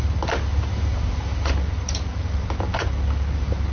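Computer mouse clicking, about eight scattered clicks, over a faint steady low hum.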